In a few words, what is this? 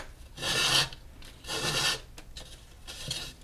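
leather lace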